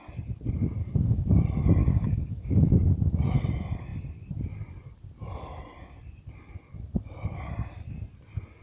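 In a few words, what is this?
breathing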